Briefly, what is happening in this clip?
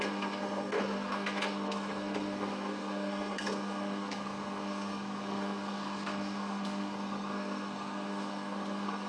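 Samsung WF8804RPA front-loading washing machine turning its drum slowly with a steady hum while it tries to balance a single-item load before the inter spin.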